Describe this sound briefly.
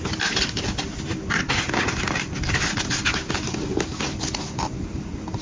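Paper CD booklet and cardboard sleeve being handled and their pages turned: a quiet, irregular string of paper rustles, scrapes and light taps.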